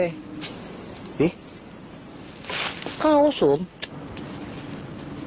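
Insects, likely crickets, chirping steadily in an even, high-pitched pulsing trill that runs on beneath the voices.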